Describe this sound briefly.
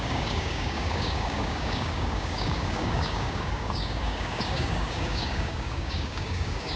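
Outdoor street ambience: a steady low rumble of traffic and wind on the microphone.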